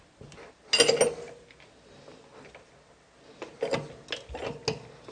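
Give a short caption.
Metal clinks and knocks from a lathe as the carriage brings a clamped workpiece onto a 7/8-14 tap held in the chuck.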